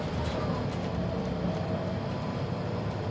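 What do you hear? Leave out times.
Inside a Volvo 7000 city bus under way.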